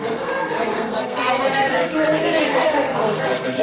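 Several groups of people talking at once: indistinct, overlapping chatter.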